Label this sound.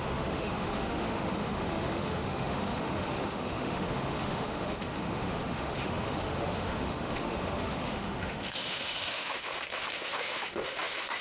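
cooking utensils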